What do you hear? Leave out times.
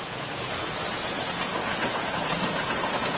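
Tinplate electric toy train running around its layout: a steady motor hum and wheel rattle on the metal track, swelling each time the train passes close.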